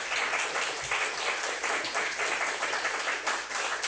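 Applause: hands clapping quickly and densely throughout.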